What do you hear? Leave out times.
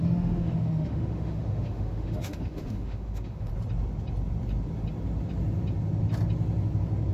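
Semi truck's diesel engine and road noise heard inside the cab.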